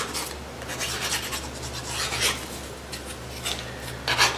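Intermittent scratchy rubbing as Foam-Tac glue is worked onto a small black part by hand, with the tube's nozzle and fingers scraping against it. There are louder scrapes just after the start, near the middle and near the end, over a faint steady low hum.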